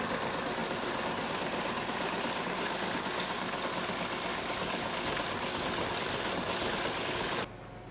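Farm machinery running steadily while loading fertilizer: an engine hum of several tones over a rushing noise from the conveyor carrying fertilizer from the wagon into the planter tanks. It cuts off abruptly near the end.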